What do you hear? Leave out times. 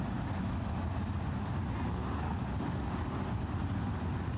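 Several 410-cubic-inch winged sprint car V8 engines running at racing speed around a dirt oval, heard as a steady, unbroken mass of engine noise.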